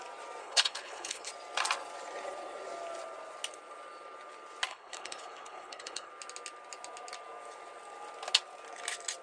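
Irregular clicks and clacks of hand work in a truck's engine bay: plastic connectors and small metal parts being fitted around the ignition coil packs and their brackets on the valve cover, with a louder knock now and then and a quick run of small clicks about halfway through.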